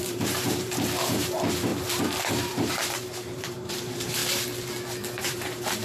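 Plastic bubble wrap crinkling, with irregular sharp snaps and clicks as scissors cut and tear through it, over a steady low hum.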